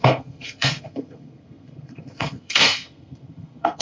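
Cardboard trading-card boxes being handled and opened: a handful of short scrapes and rustles, the loudest a little under three seconds in.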